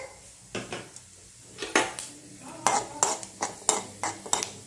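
Steel spoon repeatedly scraping and clinking against a metal kadai while stirring cumin seeds in hot oil. The strikes come sparsely at first, then about three a second from about two seconds in, over a light sizzle of the seeds starting to splutter.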